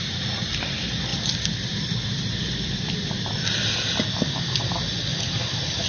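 Soft rustles and faint clicks of hands folding herb leaves around a piece of grilled beef and dipping the roll into a sauce bowl, over a steady high hiss; a brief louder rustle comes about four seconds in.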